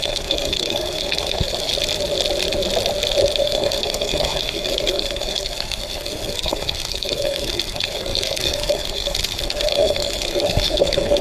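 Underwater sea ambience heard through a GoPro's waterproof housing: a steady muffled hum with scattered faint clicks and crackles.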